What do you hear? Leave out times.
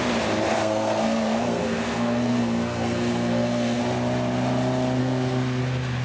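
Mitsubishi Lancer Evolution's turbocharged four-cylinder engine, revved up and down over and over as the car slides on a wet skid pan.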